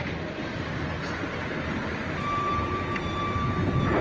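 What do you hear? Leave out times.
A train running on nearby tracks: a steady rumble.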